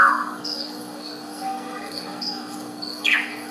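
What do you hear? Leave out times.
Pet budgerigar giving short, scattered chirps.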